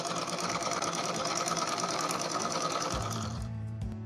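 Sewing machine running at speed, the needle stitching through fabric in a rapid, even rhythm, then stopping about three seconds in.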